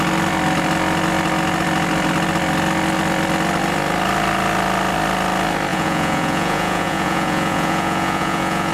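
Small two-stroke generator engine converted to run on biogas, running steadily while it powers a work light. Its speed wavers slightly midway.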